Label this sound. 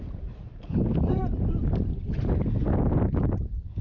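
wind noise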